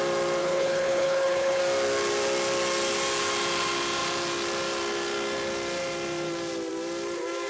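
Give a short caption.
Steam locomotive No. 190, a Baldwin 2-8-2, sounding one long blast on its chime whistle.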